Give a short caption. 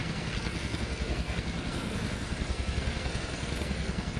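Agusta-Bell AB212 military helicopter hovering low. The rapid beat of its two-blade main rotor sits over the steady noise of its twin turboshaft engines.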